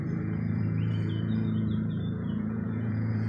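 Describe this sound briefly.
A machine hums steadily and low the whole time.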